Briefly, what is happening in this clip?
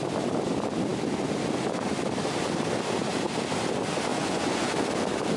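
Wind buffeting the microphone over the steady rush of breaking ocean surf.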